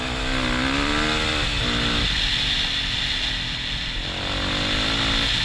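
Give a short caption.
Dual-sport motorcycle engine under way, its pitch rising and falling several times as the throttle is opened and eased, over a steady rush of wind and tyre noise.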